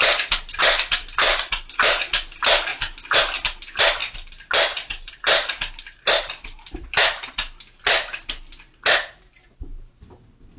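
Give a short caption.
Crosman 1322 multi-pump pneumatic air pistol being pumped up with its forearm lever, a steady run of rapid pumping strokes charging the valve for a 15-pump shot.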